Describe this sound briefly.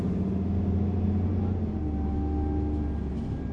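Dennis Trident 2 double-decker bus's diesel engine heard from inside the saloon.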